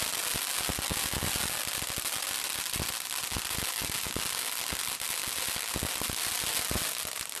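Ground fountain firework going off: a loud, dense hissing spray full of rapid crackling pops, which dies down suddenly near the end.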